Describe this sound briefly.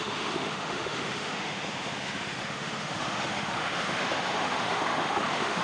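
Muddy water gushing steadily from the lay-flat discharge hose of a pump draining a pond, with the pump's engine running steadily underneath.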